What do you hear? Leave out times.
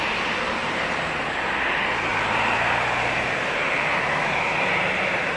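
Airbus A320-200's twin jet engines running at low taxi thrust as the airliner turns to line up on the runway.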